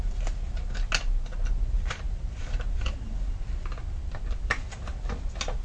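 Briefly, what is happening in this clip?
Scattered clicks and taps of plastic and metal as gloved hands work the screwed-on plastic top cover off a Keil KL6050 gasoline chainsaw, over a steady low hum.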